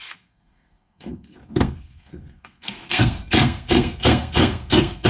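Screws being driven to fasten a door armrest to its door panel. A few scattered bursts come first, then a steady run of about eight short bursts, about three a second, in the second half.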